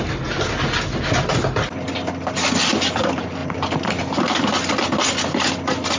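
Hands rubbing seasoning into raw mackerel in a plastic basin: an irregular run of soft, wet slaps and rubbing against the fish skin and the basin.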